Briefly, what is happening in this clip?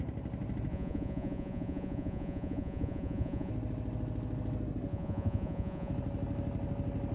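Engine of a wooden fishing boat running steadily under way.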